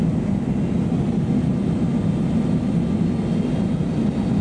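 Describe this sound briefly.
Steady cabin noise inside a Boeing 747 descending on approach: a deep, even rumble of engines and airflow.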